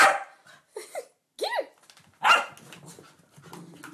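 Small terrier-type dogs play-fighting: four sharp barks and yips in the first two and a half seconds, then a low growl near the end.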